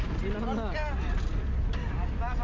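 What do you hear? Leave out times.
Bus engine and road noise with passengers' voices inside the cabin.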